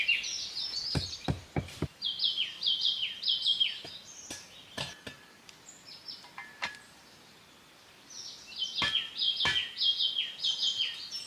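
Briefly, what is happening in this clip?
Songbirds singing.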